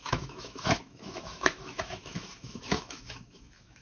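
Light handling noise of a cardboard chicken nugget box being moved, with a few sharp, irregular clicks and faint rustling.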